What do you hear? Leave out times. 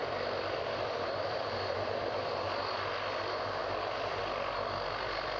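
Transall C-160D's two Rolls-Royce Tyne turboprops going to takeoff power.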